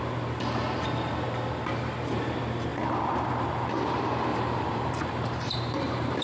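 Tennis balls being struck by rackets and bouncing on a hard court, heard as sharp pops spread through the rally, the loudest two close together about five and a half seconds in, over the steady hum of large ventilation fans in the hall.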